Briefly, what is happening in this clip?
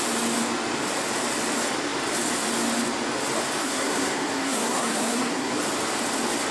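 UV flatbed inkjet printer running, its print carriage with UV curing lamp shuttling back and forth across the bed as it prints onto a plastic sheet.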